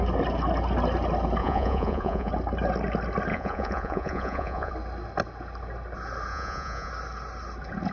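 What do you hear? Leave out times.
Underwater sound picked up through a GoPro housing: a steady low rumble and wash of water.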